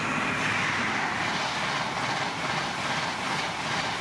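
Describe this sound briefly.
High-speed passenger trains passing at speed.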